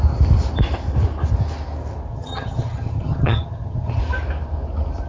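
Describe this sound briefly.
Handheld phone microphone carried on foot across rough grass: a steady low rumble with scattered soft knocks and footfalls.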